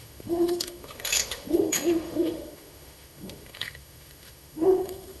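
A few light metal clicks of a wrench working a valve adjusting screw's lock nut on the rocker arms, with three short, low hum-like tones between them.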